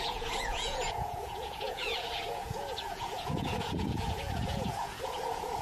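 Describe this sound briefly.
Wild birds chirping and calling all around, many quick overlapping calls over a steady higher drone and a row of repeated lower calls.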